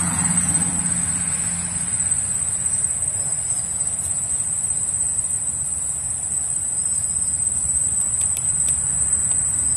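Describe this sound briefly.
Steady high-pitched chorus of insects.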